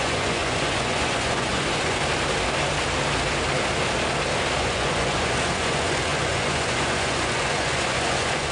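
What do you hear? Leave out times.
Il-14T's left Shvetsov ASh-82T fourteen-cylinder twin-row radial engine running steadily with its propeller turning, a loud, even drone that neither rises nor falls.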